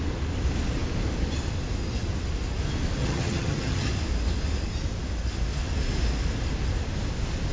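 Intermodal freight cars rolling past at speed: a steady rumble of steel wheels on the rails, with faint high-pitched ringing from the wheels.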